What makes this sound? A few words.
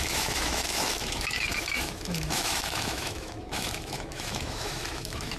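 plastic packaging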